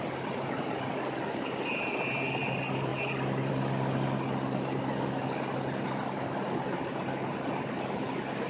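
Beechcraft S35 Bonanza's six-cylinder Continental engine and propeller droning steadily at climb power just after takeoff, under heavy rushing air noise. A brief high steady tone sounds about one and a half seconds in and lasts about a second and a half.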